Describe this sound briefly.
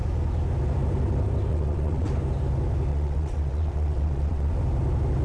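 2020 Chevrolet Silverado Trail Boss engine idling steadily, a deep even rumble, just after being started.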